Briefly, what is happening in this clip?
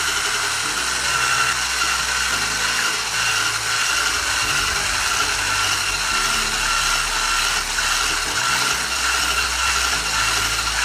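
Electric whisk running steadily as it beats eggs and sugar into a thick, pale foam for sponge cake batter.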